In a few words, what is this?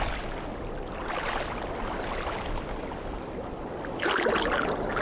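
boat paddling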